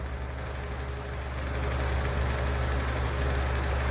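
Desktop PC running as Windows restarts: a faint, steady low hum, a little louder from about halfway through.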